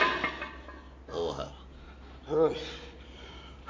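A man breathing hard and groaning after a heavy set of machine chest flies: a loud breathy exhale at the start, then two short strained groans.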